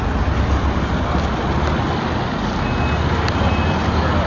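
A 2015 Subaru WRX's turbocharged 2.0-litre flat-four engine and exhaust running steadily at low revs, with a constant low hum.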